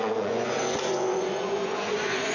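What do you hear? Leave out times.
V8 Supercar race cars' V8 engines running at speed past the fence, several cars in succession. The sound is loud and continuous, and the engine note rises and falls slightly as the cars go by.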